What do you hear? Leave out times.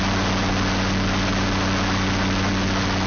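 Starflight ultralight trike's engine and propeller running steadily in cruising flight: a constant low drone under a steady rush of wind across the microphone.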